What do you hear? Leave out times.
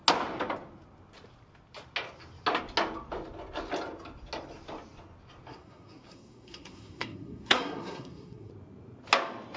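A long steel bar knocking and clanking against the front end of a 1966 Ford F250 as it is used to pry and strike. The knocks come irregularly, in uneven clusters.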